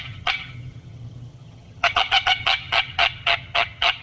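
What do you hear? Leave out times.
Turkey calling: three short clucks.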